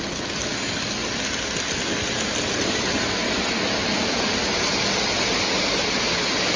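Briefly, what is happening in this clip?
O gauge model trains running on three-rail tinplate track: a steady rolling noise with no clear rhythm.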